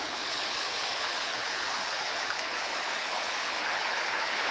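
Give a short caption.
Steady noise of road traffic on a busy street.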